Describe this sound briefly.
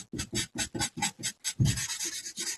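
Felt-tip marker hatching on paper.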